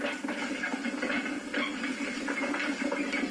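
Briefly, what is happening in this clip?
Grape crusher running with bunches of grapes in its hopper: a steady low hum with irregular wet crunching and splashing as the berries are burst for their first juice.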